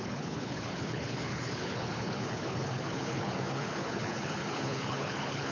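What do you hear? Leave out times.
Steady city traffic noise heard from a moving motorcycle: a low engine hum under a constant rush of road noise, with no distinct events.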